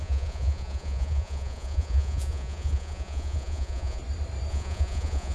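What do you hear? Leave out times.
EMD GP40 diesel locomotives passing close with a heavy, steady low rumble, while the lead unit's multi-note air horn sounds the grade-crossing signal.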